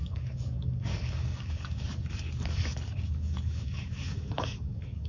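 Scuffling and rustling of two teacup Shichon and Shih Tzu puppies play-wrestling on artificial turf, over a steady low rumble, with one sharp click about four and a half seconds in.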